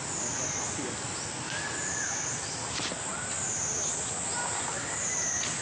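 Outdoor ambience: a steady high-pitched drone that rises and falls about every two seconds, with a few faint short calls and a sharp click near the end.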